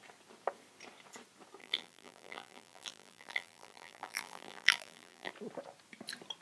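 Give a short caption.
Close-miked eating.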